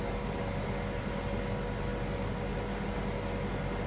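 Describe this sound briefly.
Helicopter in steady cruise flight, heard from inside the cabin: an unbroken drone of engine and rotors with several constant whining tones.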